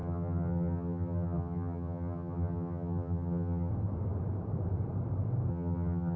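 Steady low hum with an even rushing noise from a ceiling air-conditioning unit running.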